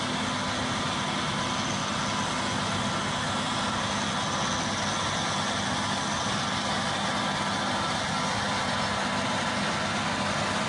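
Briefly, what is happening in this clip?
John Deere tractor engine running steadily under load while driving a PTO-powered spading machine and power harrow, with a steady high whine over the engine.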